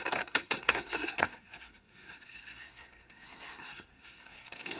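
Scissors snipping through a paper picture: a few faint, quick cuts in the first second and a half, then near quiet with light paper rustling toward the end.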